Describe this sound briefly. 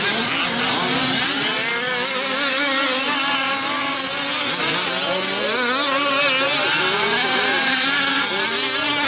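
Several 5th-scale RC off-road trucks' small two-stroke petrol engines racing together, their overlapping pitches rising and falling again and again as the throttles open and close.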